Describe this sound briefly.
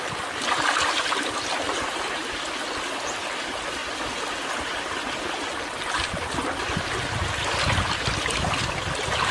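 Shallow stream water running and trickling over rock, with light splashes and knocks as hands rinse chillies in the water.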